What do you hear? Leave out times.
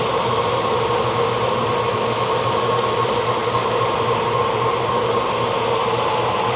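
Lagler Trio multi-disc hybrid floor buffer running steadily as it sands a cupped hickory floor panel with 40-grit abrasive, a constant motor hum under a steady grinding hiss.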